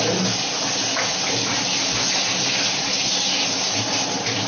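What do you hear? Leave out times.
Water running from a kitchen tap into a steel sink as the sink is wiped and rinsed.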